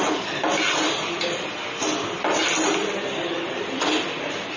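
Metal spoon stirring salt in a steel kadai: the salt grains scrape, and the spoon clanks against the pan's sides about half a dozen times. The salt is being heated in the dry pan as the frying medium for papad.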